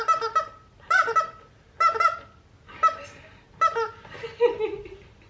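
Squeaker in a plush dog toy squeaking as a golden retriever puppy bites and chews it: six short bursts of quick high squeaks over about five seconds, then a few faint clicks near the end.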